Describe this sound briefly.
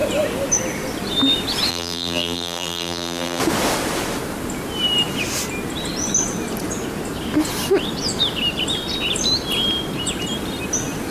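Birds chirping: many short, quick chirps and trills scattered throughout, over a soft steady background.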